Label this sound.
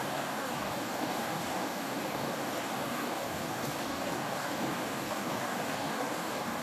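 stream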